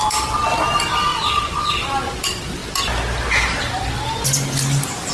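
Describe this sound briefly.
Metal tongs clicking and clinking against a plate as tomato slices are lifted and set down.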